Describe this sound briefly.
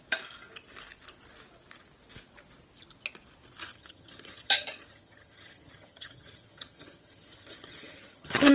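Chewing a mouthful of Made Good Crispy Light strawberry cereal with milk.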